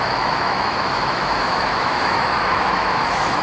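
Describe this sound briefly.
Steady drone of semi-truck diesel engines idling and running around a truck-stop lot.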